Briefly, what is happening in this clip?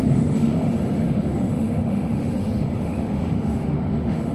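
Zurich S-Bahn electric commuter train running along the track, heard from inside the passenger car: a steady low rumble of wheels and running gear.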